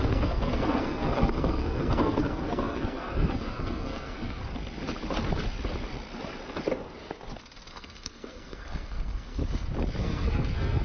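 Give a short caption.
Wind buffeting the camera microphone as a mountain bike rides down a forest trail, with tyres rolling over dry leaves and the bike knocking and rattling over bumps.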